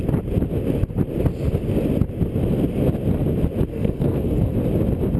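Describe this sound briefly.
Wind rushing over a GoPro's microphone while coasting fast downhill on a bicycle, a steady low rush with no breaks.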